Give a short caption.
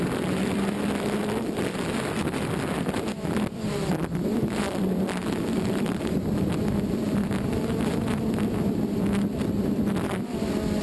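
Multirotor drone's electric motors and propellers buzzing loudly, heard up close from the camera on the drone itself, the pitch wavering up and down as the throttle changes.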